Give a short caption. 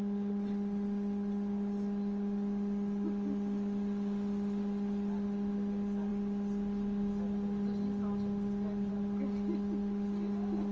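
Trolleybus standing still, its electrical equipment giving a steady low hum with several higher overtones.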